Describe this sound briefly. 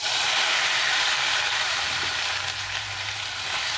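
Pumpkin shoots and leaves dropped into hot oil in an iron kadai.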